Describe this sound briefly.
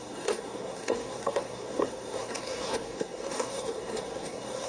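Hands handling a VHS tape and its paper insert: scattered light clicks and faint rustling.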